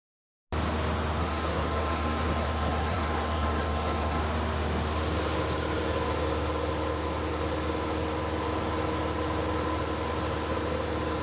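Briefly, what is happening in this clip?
Single-engine light aircraft's engine and propeller droning steadily, heard from inside the cockpit.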